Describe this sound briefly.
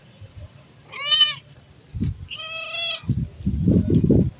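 Orange tabby kitten meowing repeatedly.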